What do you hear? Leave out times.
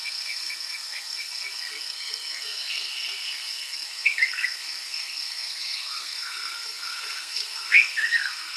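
Natural ambience of scattered bird calls and chirps.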